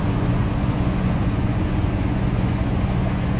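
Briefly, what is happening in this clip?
Vehicle engine running with a steady drone.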